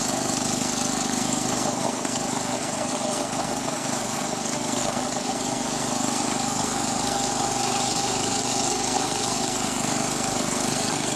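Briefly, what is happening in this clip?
Wheel Horse 856 garden tractor's 8 hp Kohler single-cylinder engine running steadily under load as the front blade pushes snow.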